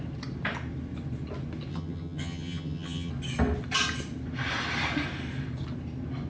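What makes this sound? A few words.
spoon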